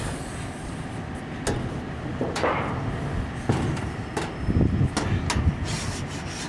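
Metal-framed solar panel being turned over and set down onto metal mounting rails on a corrugated metal roof: scattered knocks and scrapes of metal on metal over steady background noise.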